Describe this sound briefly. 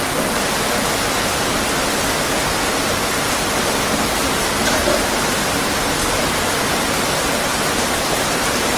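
Rain falling steadily: a dense, even hiss with an occasional louder drop.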